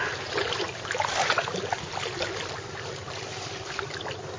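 Sea water sloshing and splashing around people wading and swimming in it, with small splashes that are busiest in the first two seconds and then settle to a gentle lapping.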